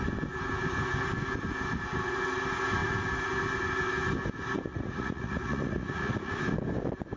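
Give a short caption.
Pickup truck running, heard inside the cab as a deep steady drone.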